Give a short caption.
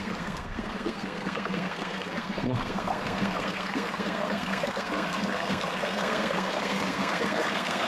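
Shallow river water flowing and trickling steadily.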